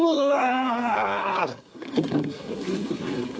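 A man's long drawn-out vocal groan, about a second and a half, falling slowly in pitch, followed by breathy laughter.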